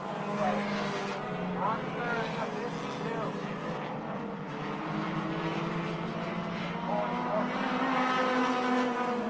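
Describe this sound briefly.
A field of four-cylinder compact short-track race cars running at pace-lap speed. Their engines rise and fall in pitch as the cars pass, swelling several times.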